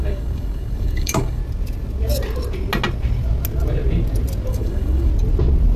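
A handful of scattered light metallic clicks and taps as a wrench and the metal accelerator linkage rod of a sewing-machine servo motor are handled and fitted.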